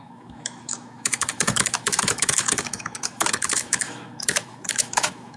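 Computer keyboard being typed on: a run of quick keystrokes starts about a second in, comes in short bursts, and stops shortly before the end.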